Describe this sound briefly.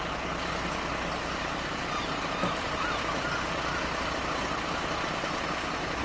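Diesel engine of a MAN fire engine idling steadily.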